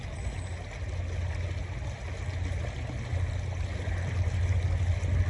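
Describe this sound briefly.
River water running, with a steady low rumble underneath.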